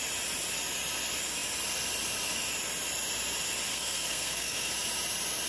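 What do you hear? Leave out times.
Soft-wash spray wand sending a steady jet of wash mix up onto a gutter and vinyl siding: an even, rushing hiss of spray.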